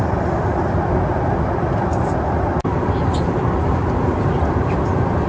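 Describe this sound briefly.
Steady noise of a jet airliner in flight heard from inside the cabin, engines and airflow together.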